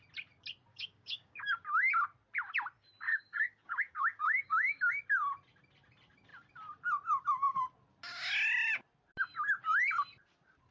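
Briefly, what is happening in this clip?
Black-naped oriole (kepodang) calling in repeated bouts.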